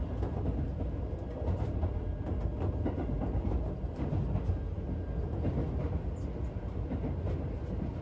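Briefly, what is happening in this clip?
Inside a Keisei 3400 series electric train car running at speed: a steady low rumble of wheels and bogies, with scattered clacks as the wheels pass over rail joints.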